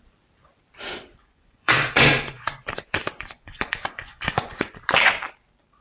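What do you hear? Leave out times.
A deck of tarot cards handled by hand: a few separate knocks.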